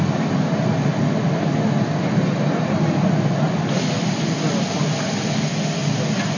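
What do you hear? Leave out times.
Steady hum of a glassworks factory floor.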